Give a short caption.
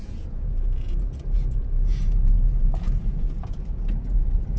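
Car driving over a rough dirt road, heard from inside the cabin.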